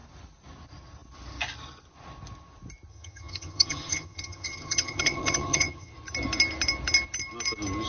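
Metal teaspoon stirring sugar into tea in a glass mug, clinking quickly and repeatedly against the glass. The clinks start about two and a half seconds in and grow louder.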